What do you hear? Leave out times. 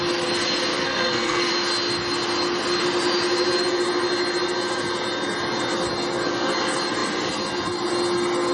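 Airbus A330 jet engines running steadily at low power as the airliner taxis, a continuous rushing hiss with a steady high whine over it.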